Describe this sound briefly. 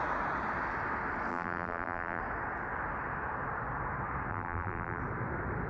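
Jet airliner's engines at takeoff power as it lifts off and climbs away.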